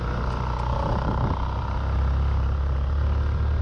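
Motorcycle engine running steadily under way, with wind and road noise on the bike-mounted microphone.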